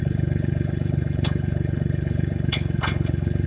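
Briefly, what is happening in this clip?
Suzuki Jimny JA11's engine idling steadily, with a few sharp clicks over it.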